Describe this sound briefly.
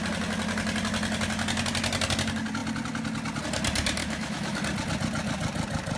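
Zetor 2023 crawler tractor's diesel engine running on its first start after years standing.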